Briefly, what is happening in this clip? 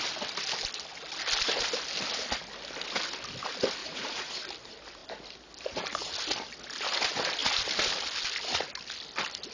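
A dog splashing and paddling in pool water, the water slapping and sloshing in repeated surges.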